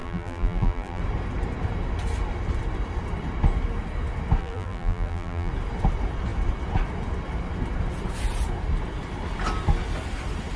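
Open box freight wagons rolling slowly past close by: a steady low rumble of wheels on rail with scattered knocks and clanks, and a brief hiss about eight seconds in.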